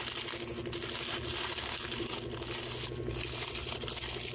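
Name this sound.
plastic bag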